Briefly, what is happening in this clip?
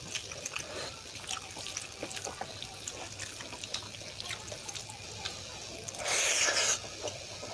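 Wet chewing and lip-smacking of rice and dal eaten by hand: a steady run of short wet clicks and smacks.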